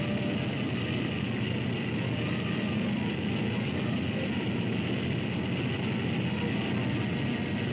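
Engines of a Convair B-36 bomber running on the ground, a steady drone that holds even with no change in pitch or level.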